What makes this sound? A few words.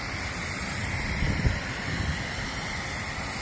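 wind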